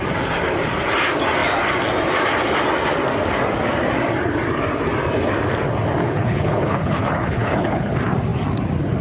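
Loud, steady jet noise from a Romanian Air Force MiG-21's single turbojet engine as the fighter flies overhead.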